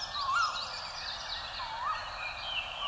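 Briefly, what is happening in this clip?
A dense chorus of birds chirping.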